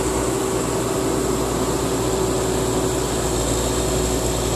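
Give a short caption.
Steady drone of the engines of two NF902 and NF802 paddy tractors working a flooded rice field, running at an even pitch without pause.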